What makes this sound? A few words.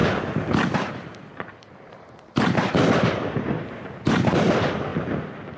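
fireworks cake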